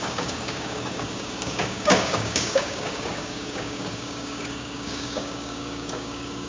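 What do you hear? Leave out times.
Sencorp plastics packaging machine running through its cycle: a steady hum.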